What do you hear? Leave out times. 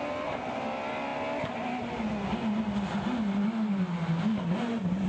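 Rally cars accelerating hard on a wet tarmac stage, the first a Peugeot 208 T16 R5 with its turbocharged 1.6-litre four-cylinder. Each engine note climbs and drops back at quick upshifts, many times over.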